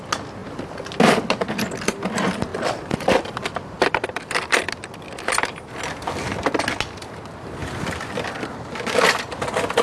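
Handling noises: scattered clicks, taps and rustles as a steel thermos and a wrapped sandwich are handled. The sharpest click comes about a second in, and a rustling of the wrapper comes near the end.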